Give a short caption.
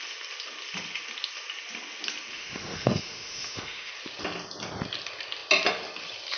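Sliced onions and green chillies sizzling in hot oil in an aluminium pressure cooker, a steady hiss.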